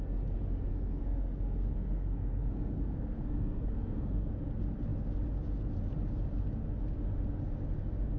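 Steady low rumble of a motorhome's engine and tyres on the road, heard from inside the cab while driving along at speed.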